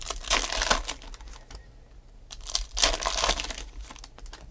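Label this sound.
foil wrapper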